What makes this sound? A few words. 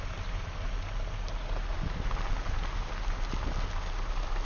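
wind noise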